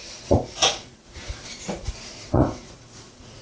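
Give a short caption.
A few short, soft knocks and thumps from a one-on-one game on an over-the-door mini basketball hoop.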